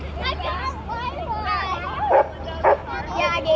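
Children's voices chattering, broken by two short, loud yelps about half a second apart, roughly two and two and a half seconds in.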